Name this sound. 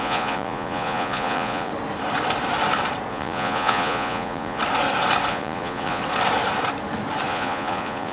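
toy figure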